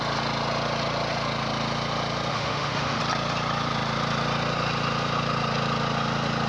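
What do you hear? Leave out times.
Small petrol mini-tiller (rotary cultivator) engine running steadily under load as its tines churn through grassy soil.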